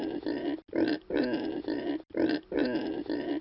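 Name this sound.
pig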